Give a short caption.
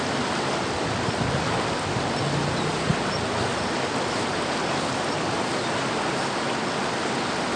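River water rushing steadily, an even, unbroken sound of flowing water.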